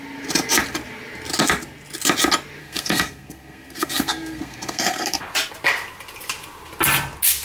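Crinkle-cut chip cutter chopping potatoes on a wooden chopping board: sharp knocks as the blade hits the board. They come a second or so apart at first, then in a quick run of about four a second near the end.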